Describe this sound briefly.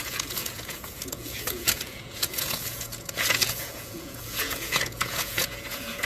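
Paper rustling and crinkling as the pages of a handmade junk journal are turned and handled.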